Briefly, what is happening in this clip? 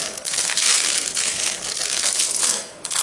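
Foil Pokémon TCG booster pack wrapper being torn open and crinkled in the hands.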